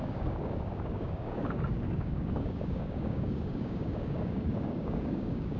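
Wind of a paraglider's flight rushing over the camera microphone: a steady, heavy low rumble of wind buffeting.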